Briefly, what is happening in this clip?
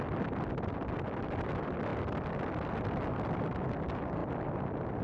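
Wind buffeting the microphone over tyre noise from a car's wheel rolling fast on the road: a loud, steady rushing.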